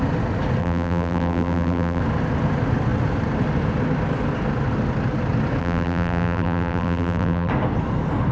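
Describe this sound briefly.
Steady loud rumble of bus engines idling.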